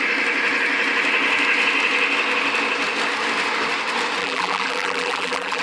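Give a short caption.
Lionel O-gauge model trains running on three-rail track, including the Legacy #1062 Mikado steam locomotive: a steady mechanical whir and clatter of wheels and motors.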